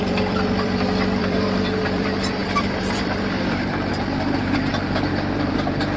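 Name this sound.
diesel engine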